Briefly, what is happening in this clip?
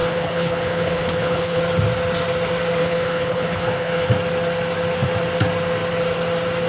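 Egg frying in a bell pepper ring in a nonstick pan: a faint, steady sizzle over a constant hum, with a few light clicks and taps of a silicone spatula against the pan.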